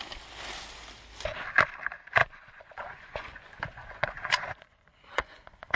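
Rustling of dry twigs and leaves, then a string of irregular sharp snaps and cracks as thin branches are broken and cut for a cooking spit.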